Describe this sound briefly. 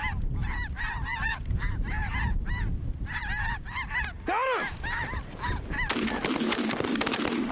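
A large flock of snow geese calling overhead, many high yelping calls overlapping in a constant chatter over a low wind rumble.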